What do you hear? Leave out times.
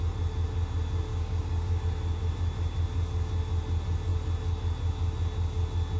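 Diesel locomotive's engine idling steadily at close range: a deep, evenly pulsing throb with a steady higher whine above it.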